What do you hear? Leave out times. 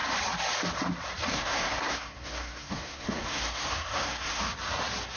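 Paper towel scrubbed back and forth over sanded, textured fiberglass, wiping the bilge down with acetone before painting.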